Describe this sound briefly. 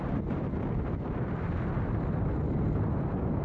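Suzuki Raider 150 Fi single-cylinder four-stroke engine running at road speed, heard from the rider's seat under a steady rush of wind noise.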